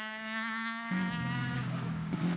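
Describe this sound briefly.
Rally car engines at full throttle, several cars in turn, each engine note climbing and dropping with gear changes and lifts for corners. Renault Clio and Citroën C2 rally cars.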